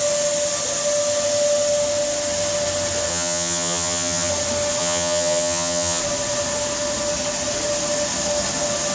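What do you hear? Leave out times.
Teknojet automatic carpet washing machine running steadily as it scrubs a soapy carpet: a constant whine over a high hiss.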